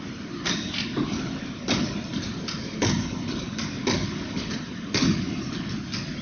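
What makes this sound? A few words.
crutches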